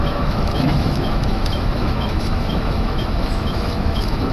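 Local train running between stations, heard inside the carriage: a steady rumble of wheels on the rails and running gear.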